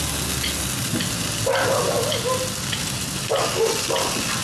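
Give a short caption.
Steaks and ribs sizzling on a barbecue grill: a steady hiss.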